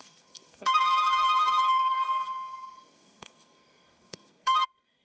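Kenxinda 6A Android phone ringing at full volume, set off remotely by Google Find My Device. A loud, steady ringtone tone starts about half a second in and fades after a couple of seconds. A short final burst follows near the end, and then the sound cuts off suddenly.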